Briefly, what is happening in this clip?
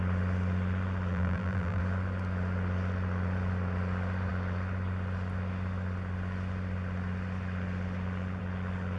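Tractor diesel engine running steadily under load while pulling a plough.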